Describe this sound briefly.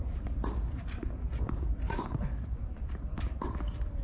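Tennis rally.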